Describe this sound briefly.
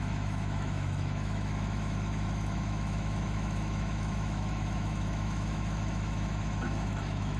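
Kubota BX25D compact tractor's three-cylinder diesel engine running steadily while the front loader is worked.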